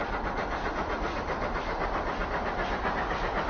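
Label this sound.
steam locomotive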